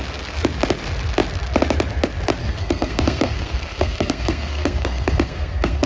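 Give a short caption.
Fireworks display.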